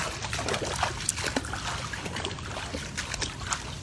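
Shallow floodwater trickling and sloshing, with many scattered faint clicks and ticks.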